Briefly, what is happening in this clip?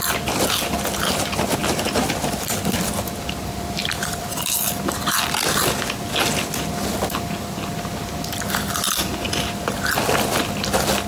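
Close-up chewing of popped popcorn: irregular crisp crunches, some louder than others, over a faint steady hum.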